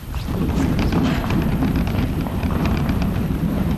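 Camcorder handling noise: a heavy rumble with many irregular knocks and clicks as the camera is moved and carried about, with footsteps on a hard hall floor among the knocks.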